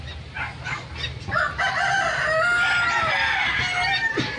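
A rooster crowing once, a long call of about two and a half seconds that starts just under one and a half seconds in.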